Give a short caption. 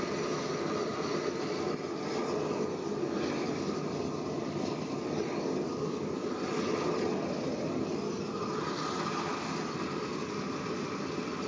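Propane weed-burner torch burning steadily, its flame a loud, even rush.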